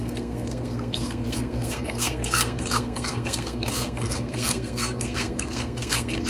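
Goat kid crunching and chewing a crunchy piece of hand-fed food: a quick, irregular run of crisp crunches, over a low steady hum.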